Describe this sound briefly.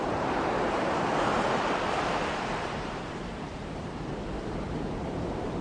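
Ocean surf breaking on a sand beach.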